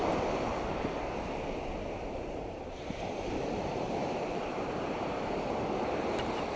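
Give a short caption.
Sea surf breaking and washing up a sandy beach.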